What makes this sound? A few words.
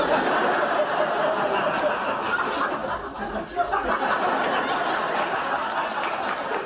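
audience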